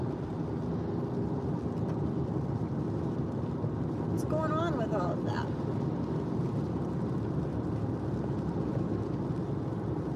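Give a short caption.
Steady road and engine noise inside a moving car's cabin, a continuous low rumble.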